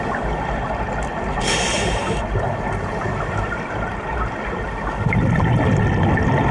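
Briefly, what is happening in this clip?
Scuba diver breathing through a regulator underwater.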